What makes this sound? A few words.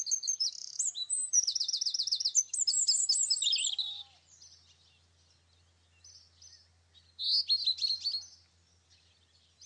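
songbird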